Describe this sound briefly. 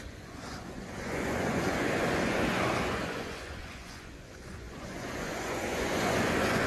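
Small waves breaking and washing up a sandy shore.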